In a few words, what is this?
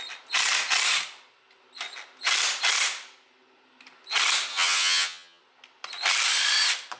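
impact wrench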